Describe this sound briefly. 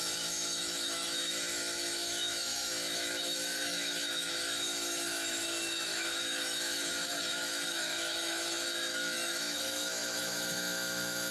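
Small benchtop tile saw running steadily as its blade rips a 1x3 wood strip lengthwise: an even motor whine mixed with the sound of the blade cutting through the wood.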